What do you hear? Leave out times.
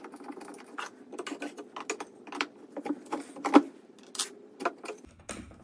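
Small metal bolts and an Allen key clicking and rattling against each other and the wooden chair frame while a flat-pack dining chair is put together by hand. The sharp clicks come irregularly.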